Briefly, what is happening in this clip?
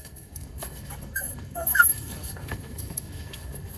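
Chow chow puppies playing.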